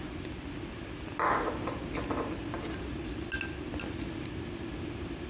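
Small clicks and taps from handling the metal drone camera gimbal and its ribbon cable by hand, with one sharper knock about a second in and a few light clicks a couple of seconds later.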